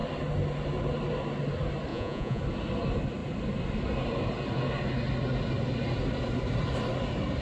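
Jet engines of a twin-engine Boeing 767 freighter passing low overhead. A loud, steady noise with a low hum that drops slightly in pitch about halfway through as the jet moves away.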